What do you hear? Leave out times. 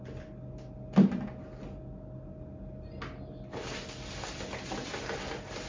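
A cardboard shoe box being opened and unpacked.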